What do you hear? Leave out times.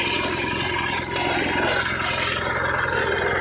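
Captain 7th-generation mini tractor's diesel engine running steadily under load as it pulls a two-bottom mouldboard plough through dry soil and stubble.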